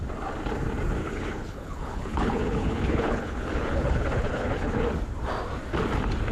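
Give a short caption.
Wind rushing over the microphone and the rumble of a downhill mountain bike's tyres rolling fast over a dirt trail, dipping briefly several times.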